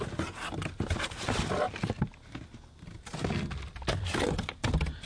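Cardboard shipping boxes and their plastic wrapping being handled and shifted by hand: irregular rustling, scraping and knocks, quieter for a moment a little past two seconds in.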